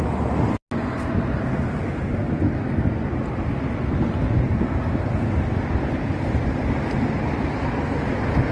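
Wind blowing across the microphone: a steady low rumbling noise. It cuts out to silence for a moment about half a second in.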